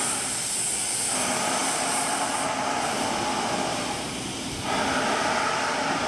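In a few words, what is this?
steam locomotive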